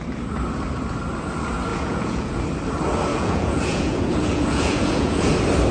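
Railway station ambience: a steady low rumble of train noise, with a faint thin whine near the start. It grows louder and hissier over the second half.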